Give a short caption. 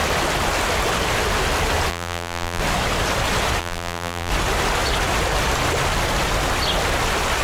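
A shallow river running over rocks and small rapids, a steady rushing of water.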